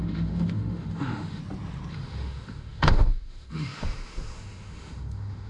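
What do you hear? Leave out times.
Inside a parked vehicle.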